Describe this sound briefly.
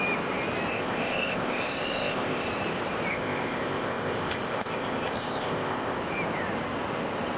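Steady outdoor rushing noise.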